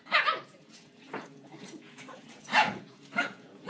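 Dog barking in play: about five short barks at uneven intervals, the loudest ones near the end.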